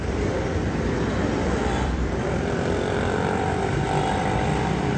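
Road traffic: a steady drone of motor vehicle engines running close by, with a faint held hum.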